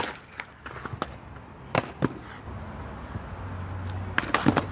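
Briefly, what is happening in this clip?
Aggressive inline skates on concrete: a few sharp clacks of skate wheels and frames hitting the ground.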